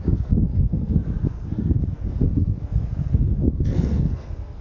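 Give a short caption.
Loud, irregular low rumbling buffeting on the camera's microphone, like wind or handling noise.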